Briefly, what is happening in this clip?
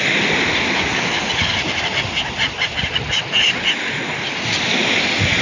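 Steady hiss of small waves washing onto a sandy shore.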